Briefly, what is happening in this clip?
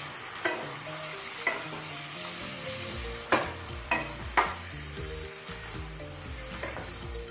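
Yogurt-marinated mutton sizzling loudly as it goes into hot mustard oil in a kadai.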